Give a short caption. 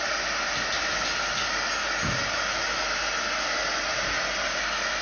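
Handheld heat gun running steadily, its fan blowing hot air over wet acrylic paint.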